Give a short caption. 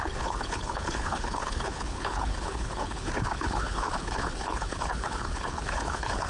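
A stick stirring potassium permanganate solution in a small cup: faint, quick, irregular scraping and tapping against the cup.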